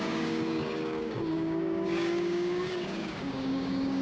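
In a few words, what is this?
car engine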